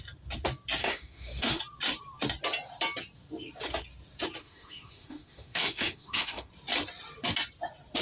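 A hoe chopping and scraping into dry, gritty soil in short, sharp, irregular strokes, about one or two a second.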